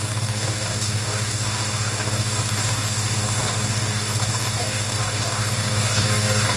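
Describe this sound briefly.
A 1/4 HP Barracuda submersible utility pump hums steadily in a sink of water, driving jets from a homemade bottle-washer manifold up into upturned glass beer bottles, with water splashing and trickling back down.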